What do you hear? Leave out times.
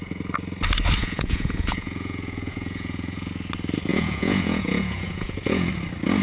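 Honda dirt bike engine: a few short low thumps.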